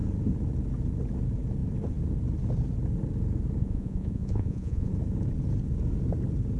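Steady low rumble aboard a small fishing boat at sea, with a few faint clicks.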